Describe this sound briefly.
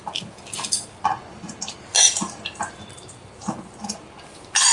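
A metal spoon scraping and clinking against a stainless-steel pan as cooked coconut rice is spooned out into a clay pot. The sound is a scatter of light scrapes and clicks.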